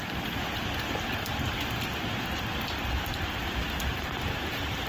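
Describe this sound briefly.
Steady rain falling, with scattered sharp drop ticks and a low rumble of gusty wind.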